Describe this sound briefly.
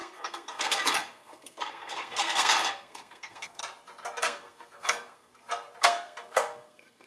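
Pressed-steel Tonka Mobile Clam toy crane worked by hand: irregular metallic clicks, clinks and rattles from its winch, cables and steel clamshell bucket.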